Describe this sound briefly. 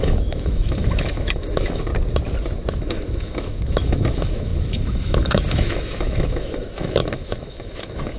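Handling noise from a landed hang glider being moved at walking pace: a low uneven rumble with scattered sharp knocks and rattles from the frame and camera mount.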